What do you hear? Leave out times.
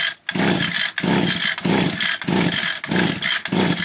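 Echo two-stroke string trimmer being pull-started.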